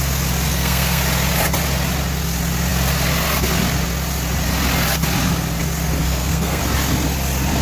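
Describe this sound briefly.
Hot-water carpet extraction wand drawn across carpet, its suction hissing over the steady low hum of the extraction machine's engine and vacuum.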